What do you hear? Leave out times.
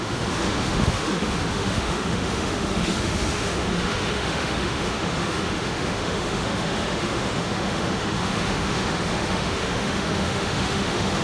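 Rough, storm-driven surf breaking on a beach, a continuous rush of waves with wind.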